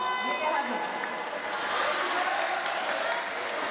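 Basketball game crowd in a gym, cheering with players' voices shouting over the general noise.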